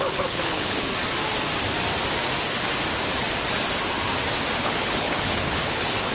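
Steady rush of water running down a water slide and spraying, echoing in an indoor water park.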